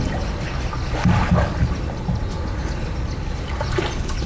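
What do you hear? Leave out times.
Small lake waves lapping against the shore: a quick, uneven run of soft low slaps and splashes.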